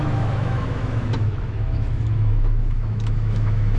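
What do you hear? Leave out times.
Heavy delivery truck's engine running steadily, a deep drone, with a few light clicks while the truck is maneuvered through a tight turn.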